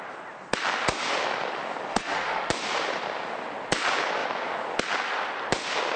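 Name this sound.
fireworks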